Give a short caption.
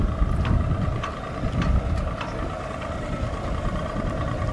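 Wind buffeting the microphone in uneven gusts.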